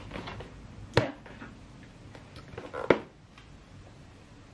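A cardboard gift box being handled and turned, rubbing in the hands, with two sharp knocks, about a second in and about three seconds in.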